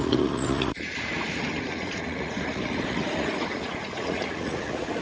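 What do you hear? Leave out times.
A vehicle driving through deep flood water, its engine running with water splashing.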